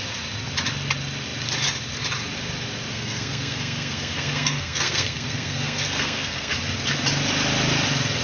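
Steady low engine-like rumble with a few sharp metallic clicks and clinks from a wire cage as macaques climb on it.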